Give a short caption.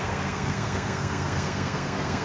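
A steady low hum over a faint even noise, with no distinct events.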